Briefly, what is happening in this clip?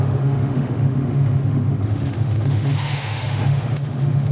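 Pork sizzling on a restaurant grill over a steady low hum.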